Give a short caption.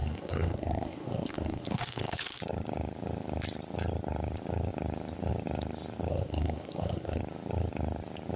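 Tabby kitten purring steadily, close to the microphone, in a fast even rumble.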